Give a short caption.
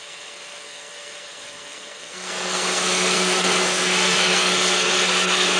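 Metal lathe running quietly.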